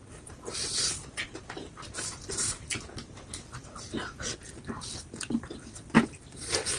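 Two people eating spicy chowmein noodles with forks: faint, scattered chewing, mouth smacks and noodle slurps, with small clicks.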